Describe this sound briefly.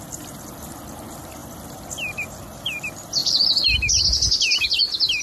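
Small songbirds chirping and trilling in short repeated phrases, with stretches of low rumble on the microphone.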